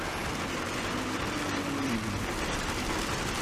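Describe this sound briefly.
Heavy rain falling steadily on the car's roof and windows, heard from inside the car.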